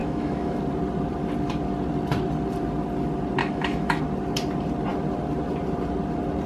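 Steady room hum with a constant tone, and a few faint clicks as a heart-shaped cookie cutter is pressed into fudgy brownies in a metal baking pan.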